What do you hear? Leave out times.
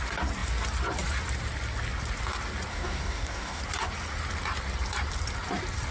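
Diced chicken tocino sizzling in its marinade in a frying pan, with a steady hiss, while metal tongs stir and turn the pieces, clicking and scraping against the pan at irregular intervals.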